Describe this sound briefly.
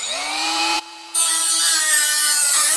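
Scattered crackles and scrapes from rusted steel being picked apart by hand.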